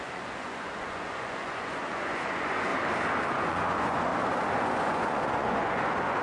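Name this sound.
whistle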